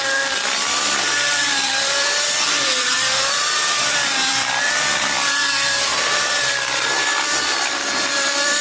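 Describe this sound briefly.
Nitro engine and rotors of an Outrage Velocity radio-controlled helicopter flying aerobatics. The engine whine rises and falls in pitch over and over as the helicopter swings through its manoeuvres.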